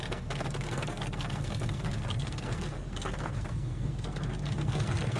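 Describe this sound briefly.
Rain hitting a car's windscreen and roof, with the hiss of tyres on a wet road, heard inside the moving car over a steady low engine and road rumble.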